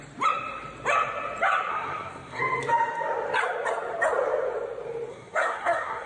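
Small dogs barking, about eight sharp, high yipping barks at irregular intervals, with brief whines between them.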